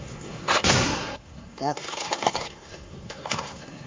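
Toy soft-bullet blaster fired once, about a second in: a single sharp shot with a short fading tail.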